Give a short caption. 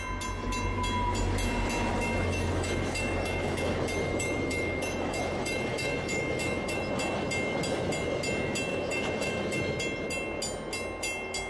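Level-crossing bell ringing rapidly and steadily while an EMD F40PH-2D diesel locomotive, with its 16-cylinder two-stroke engine, runs past pulling passenger cars.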